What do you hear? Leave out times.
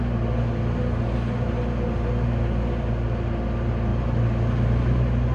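Old Mitsubishi L300 pickup's engine running steadily as it drives under a heavy overload, heard from inside the cab.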